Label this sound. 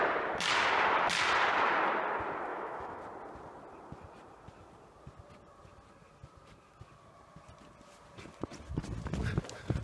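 gunshot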